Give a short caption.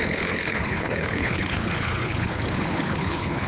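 Racing go-kart engines buzzing steadily as karts lap the circuit.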